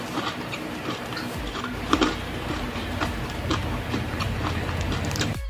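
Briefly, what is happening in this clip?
Close-miked chewing of a crispy turon (banana spring roll): irregular small crunches and mouth clicks.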